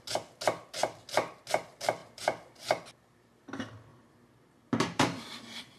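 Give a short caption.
Chef's knife chopping onion on a wooden cutting board: runs of steady, even strokes.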